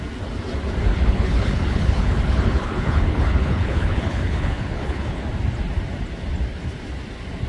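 Heavy surf breaking and washing up the beach, swelling about a second in, with wind rumbling on the microphone.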